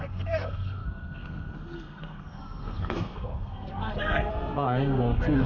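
A single sharp crack of a pitched baseball striking, about three seconds in, followed by players and spectators calling out.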